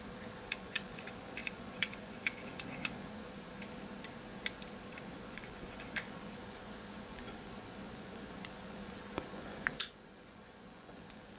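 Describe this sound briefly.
Small irregular clicks, taps and light rustling of the plastic parts of a Sony DSC-W830 lens barrel being handled and worked with metal tweezers, over a faint steady hum.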